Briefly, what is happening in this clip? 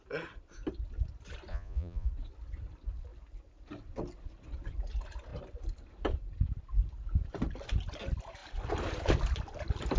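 Water lapping and sloshing against a small boat's hull over a low rumble.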